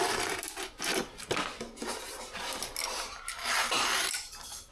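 Rubbing and scraping of vinyl floor covering being handled and worked into place, with a few sharp knocks at about one, one and a half and four seconds in.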